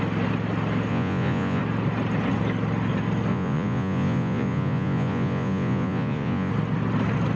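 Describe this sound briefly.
A 7¼-inch gauge miniature railway locomotive running along the track with a steady low drone.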